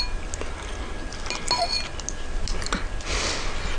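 Metal fork clinking against a ceramic bowl while picking up pasta: a handful of short, ringing clinks spread over the first three seconds. A soft hiss follows near the end.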